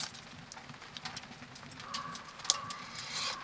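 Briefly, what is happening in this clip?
Close-up sounds of peeling and eating a cooked shrimp by hand: small crackles and clicks as the shell is pulled off, chopsticks ticking against a metal pot.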